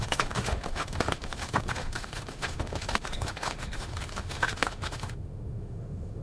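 Dense, irregular metallic clinking and knocking of hand tools striking rock, hammers on steel drill rods and chisels, which stops abruptly about five seconds in. A faint outdoor hush with a few bird chirps follows.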